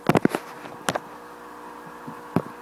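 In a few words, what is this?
handling noise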